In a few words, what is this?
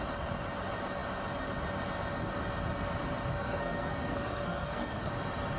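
firewood processor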